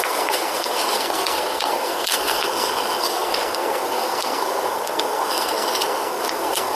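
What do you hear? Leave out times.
Origami paper being folded and creased by hand: soft rustling with sharp little paper crackles at irregular moments, over a faint steady hiss.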